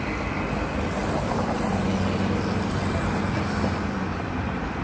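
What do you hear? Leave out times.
Street traffic noise: a steady rumble of road traffic.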